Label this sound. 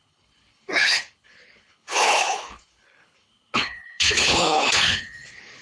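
breathing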